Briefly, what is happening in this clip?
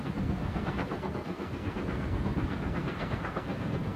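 GWR 2-8-0T tank locomotive No. 4277 'Hercules' hauling a passenger train, with the steady rumble of its steam exhaust and the train running.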